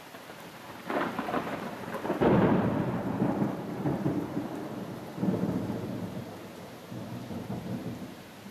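Handling noise as the machined marlin spike's metal parts are picked up and fitted together on a cloth-covered table: irregular rustling and scraping surges, the loudest about two and a half seconds in.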